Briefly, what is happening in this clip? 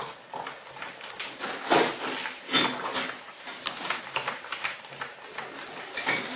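Pork lard being beaten by hand in a bowl for tamale dough: a utensil scraping and knocking against the bowl in irregular strokes, with soft squelches from the lard.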